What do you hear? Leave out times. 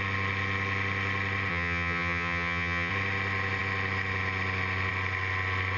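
Paramotor engine and propeller running steadily in flight at constant throttle, an even drone with no change in pitch, heard close up from the pilot's seat.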